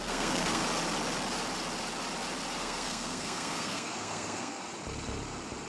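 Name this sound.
tiltrotor aircraft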